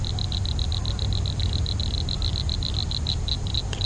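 A frog calling from the pond: a steady run of short, high clicking notes, about seven a second.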